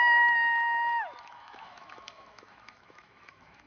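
A high voice holds one long drawn-out call for over a second, gliding down as it ends, followed by faint scattered applause and crowd noise.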